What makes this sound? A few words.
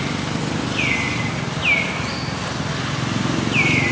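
animal call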